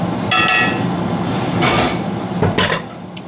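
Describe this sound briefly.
Kitchenware clatter: a spatula scraping and tapping in a cast-iron skillet and against a ceramic bowl.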